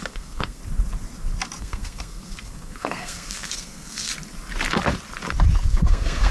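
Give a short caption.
Scattered clicks, rustles and footsteps on a dirt and gravel track as a recurve bow is unstrung with a bow stringer and laid down.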